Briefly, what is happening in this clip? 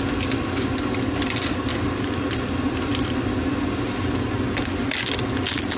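Plastic instant-noodle seasoning sachets crinkling and being torn as powder and dried vegetable flakes are shaken into a paper cup, over a steady low hum.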